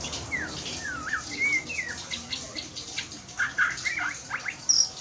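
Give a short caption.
Oriental magpie-robin (kacer) singing a varied string of whistles, chirps and quick trills.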